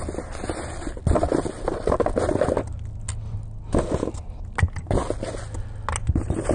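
Hands handling a small cardboard box of hardware: irregular rustling and scraping with scattered light clicks and taps.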